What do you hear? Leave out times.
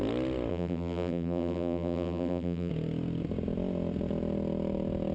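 Sport ATV engine running hard across sand, its revs rising and falling again and again as the throttle is worked.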